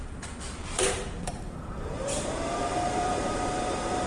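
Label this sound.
welder fan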